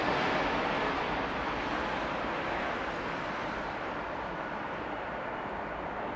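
Airbus A330-300 with Pratt & Whitney PW4000 turbofan engines on landing approach, gear down: a steady jet roar that fades as the airliner flies away, its upper hiss dying away first.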